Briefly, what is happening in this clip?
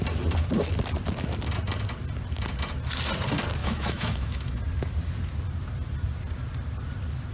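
A pet rabbit moving about in its wire cage on hay.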